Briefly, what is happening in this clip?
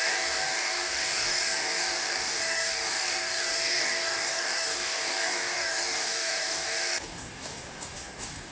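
Corded electric pet clippers running with a steady buzz as they shave a poodle's coat, the tone shifting slightly a couple of times.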